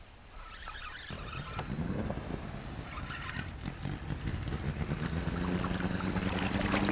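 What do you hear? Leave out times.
A boat's engine runs steadily nearby.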